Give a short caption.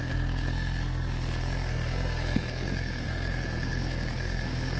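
Motorcycle engine idling steadily, its pitch not rising or falling.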